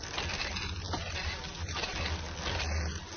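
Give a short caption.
Road bike drivetrain turned by hand at the crank: a freshly fitted 9-speed chain running over the chainrings and rear sprockets with a steady noisy whir and faint ticks. The new chain replaces a stretched one that had been causing a grinding noise from the crank area.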